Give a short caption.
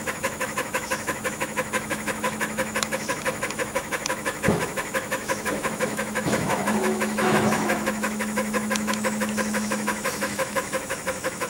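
Dog panting fast.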